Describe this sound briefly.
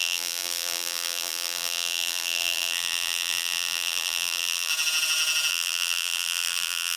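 DongCheng DMQ85 electric jigsaw cutting out a circle in a thick pine board, its motor whine dipping in pitch now and then.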